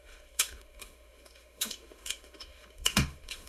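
Chewing of a mouthful of corn on the cob, with a few sharp, wet mouth clicks, the loudest cluster about three seconds in.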